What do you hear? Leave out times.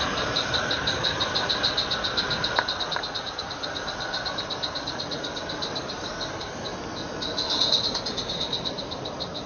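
Roundhouse 'Dylan' live steam model locomotive running light engine: a fast rhythmic beat and a steady high-pitched squeal.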